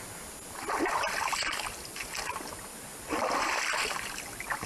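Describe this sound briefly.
Hands scooping and splashing in muddy water around the wheel of a stuck ATV, in scattered bursts.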